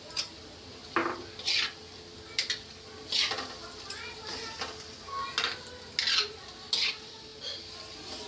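Metal ladle stirring chickpeas in a metal kadai, scraping and clinking against the pan about nine times at irregular intervals. Underneath is the steady sizzle of the masala cooking with the chickpeas' boiling water.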